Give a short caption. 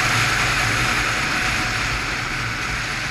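Yamaha 250 WR-F four-stroke single-cylinder enduro bike running under way, heard from the rider's helmet camera with wind rushing over the microphone. The engine note rises and falls as the rider accelerates and eases off.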